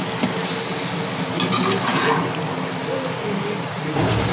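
Chicken pieces with onion and tomato sizzling in hot oil in a metal pot while a metal spoon stirs them, with a few sharp clinks of the spoon against the pot about one and a half seconds in. A low hum comes in near the end.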